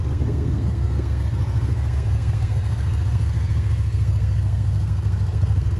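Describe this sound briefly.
Honda VFR800X Crossrunner's V4 engine idling steadily.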